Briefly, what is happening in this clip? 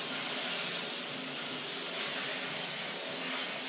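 Kärcher DE 4002 steam cleaner jetting steam from its nozzle onto floor and wall tiles: a steady hiss.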